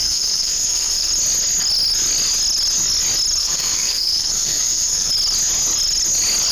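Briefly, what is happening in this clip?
Dense, steady chorus of night insects: a shrill, high, pulsing trill that never lets up.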